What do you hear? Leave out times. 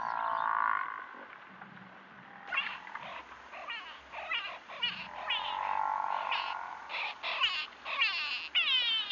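Bushveld wildlife calls.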